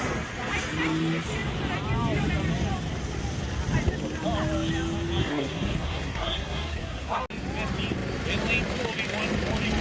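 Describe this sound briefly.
Vintage snowmobiles' two-stroke engines accelerating down a drag strip, their pitch climbing as they rev.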